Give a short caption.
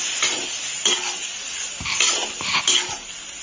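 Perforated metal spatula stirring a wet vegetable-and-dal mixture in a metal kadhai, scraping and giving a few sharp clinks against the pan, over a faint sizzle of frying.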